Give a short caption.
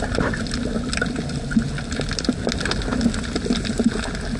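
Underwater sound heard through a submerged camera: a steady muffled wash of water with many scattered sharp clicks and crackles.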